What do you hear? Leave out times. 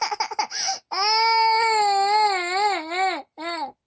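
A two-year-old toddler crying hard in protest at being put to bed: quick choppy sobs.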